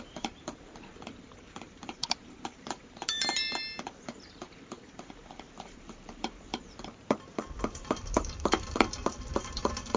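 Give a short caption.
Raw eggs being beaten with a spoon in a stainless steel bowl: rapid, continuous clinking and scraping strokes of metal on metal.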